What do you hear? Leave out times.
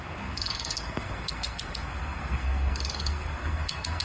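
European robin calling.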